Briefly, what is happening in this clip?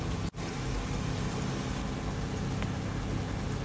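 Egg omelet with cha-om (Acacia pennata) shoots frying in oil in a pan, a steady sizzle.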